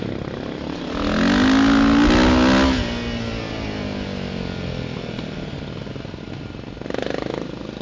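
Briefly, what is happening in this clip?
Sport ATV engine running while riding, revving up in several rising pulls.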